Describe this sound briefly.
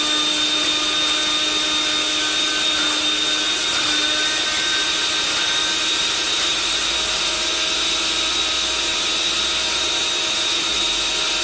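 Glass-jar countertop blender motor running at full speed with a steady high whine over a loud hiss, grinding the fragments of a smashed smartphone.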